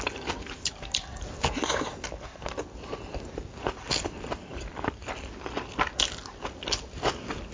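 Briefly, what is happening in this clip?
Close-miked chewing of food eaten by hand, with frequent sharp, irregular crunches and mouth clicks.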